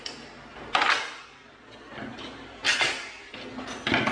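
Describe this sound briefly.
Wooden spoons knocking against a bamboo cutlery tray and the drawer as they are put in.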